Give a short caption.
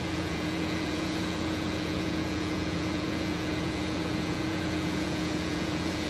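Heavy diesel engine of rail-laying equipment idling steadily, a constant drone with a steady low hum.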